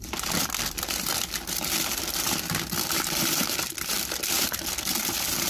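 Clear plastic bags crinkling and rustling as a hand rummages through bagged items in a drawer: a dense, continuous crackle.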